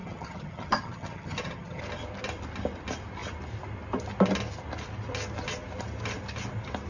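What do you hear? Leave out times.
Wooden spoon stirring thick phirni in a steel pan, knocking and scraping against the metal at irregular intervals, over a steady low hum.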